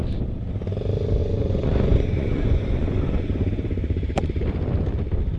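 Dirt bike engines idling with an even pulsing rumble, and one sharp click a little past four seconds in.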